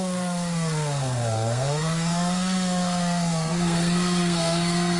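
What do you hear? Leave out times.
Stihl chainsaw cutting through a tree trunk at its base.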